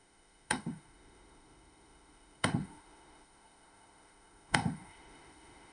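Three sharp computer mouse clicks about two seconds apart, each a quick double tick, against near silence.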